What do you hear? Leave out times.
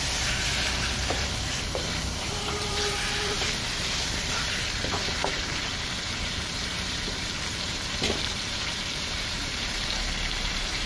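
Chicken pieces sizzling in hot oil and spices in a large metal wok while a spatula stirs them, with a few sharp knocks of the spatula against the pan.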